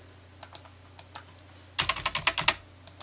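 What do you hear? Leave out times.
Computer keyboard typing in scattered bursts of keystrokes with short pauses between them, over a faint steady low hum.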